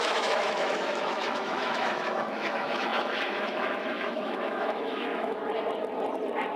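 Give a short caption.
Red Arrows BAE Hawk T1 jets flying past: the jet noise swells to a loud pass with a sweeping, wavering whoosh.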